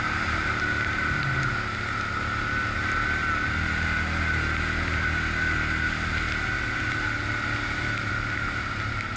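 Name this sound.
ATV engine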